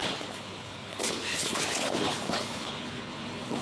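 Bare feet stepping and shuffling on a grappling mat, with a few sharp thuds as two grapplers go through a takedown and land on the mat.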